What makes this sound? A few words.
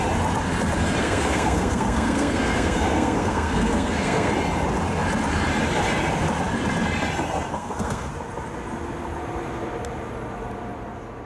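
freight train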